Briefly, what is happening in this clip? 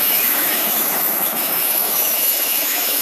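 An Indian Railways electric locomotive and the coaches of an express train running past on the rails: a loud steady rush of wheel-on-rail noise.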